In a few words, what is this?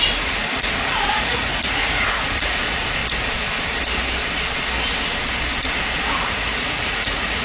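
computer mouse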